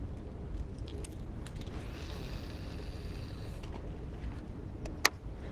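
Fishing reel being wound in during a lure retrieve: a faint whirring that picks up for about two seconds midway, then one sharp click about five seconds in.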